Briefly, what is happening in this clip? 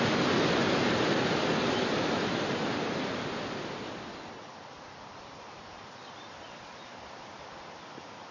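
Water noise.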